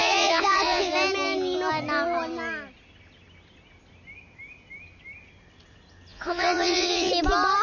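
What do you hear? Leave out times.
Young children's voices singing a line with long held notes.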